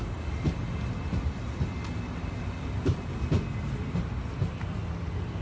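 An enno regional electric multiple-unit train (Alstom Coradia Continental) rolling past along the platform: a steady low rumble broken by sharp wheel clicks, mostly in pairs about half a second apart, as the bogies cross rail joints, heard three times.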